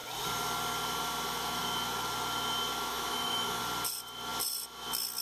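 A bench disc sander's motor starts and comes up to speed within half a second, then runs with a steady hum. From about four seconds in, a brass wire eye is touched lightly to the spinning sanding disc in about four short grinding contacts, flattening it a little.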